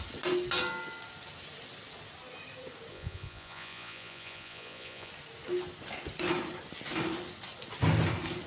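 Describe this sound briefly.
Onion and spice masala sizzling in oil in a pan.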